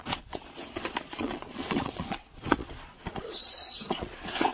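Cardboard product boxes being handled: light rustling, tapping and clicking of the card, with a louder half-second scrape of cardboard sliding against cardboard about three and a half seconds in.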